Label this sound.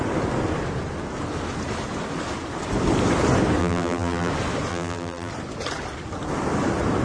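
ocean waves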